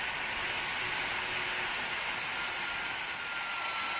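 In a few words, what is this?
electric drill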